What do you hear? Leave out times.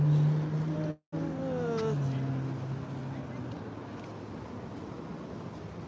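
A car engine on the street, running hard under acceleration with its note stepping in pitch.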